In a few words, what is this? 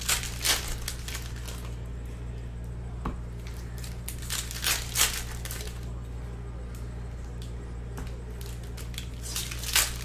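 card pack wrapper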